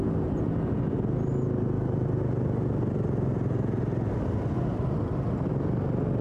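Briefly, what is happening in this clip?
Motorcycle engine running steadily under way, heard from onboard the bike.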